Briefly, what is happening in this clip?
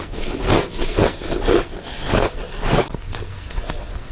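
Chunks of ice coated in matcha powder being bitten and chewed close to the microphone: repeated, irregular sharp crunches and crackling of the ice breaking between the teeth.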